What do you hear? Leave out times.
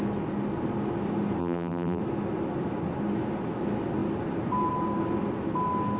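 Steady road and tyre noise of a Volkswagen ID.7 electric car driving at an even speed, with no engine sound.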